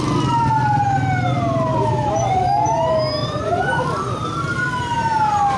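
Two emergency-vehicle sirens wailing out of step, each rising and falling slowly over a few seconds, over a low steady engine hum.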